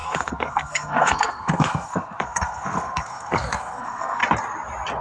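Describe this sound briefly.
Clear plastic sheet rustling and crinkling as it is handled and pressed down onto car floor carpet, with many scattered sharp clicks and taps.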